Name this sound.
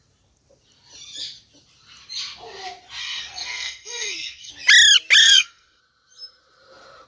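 parrot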